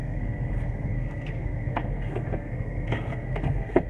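Plastic blister packaging and shopping items being handled: scattered light clicks and rustles, with one sharp click just before the end, over a steady low hum inside a parked car.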